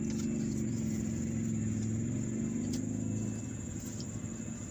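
Steady, low engine hum from vehicles working the dirt site. It drops a little in level about three and a half seconds in.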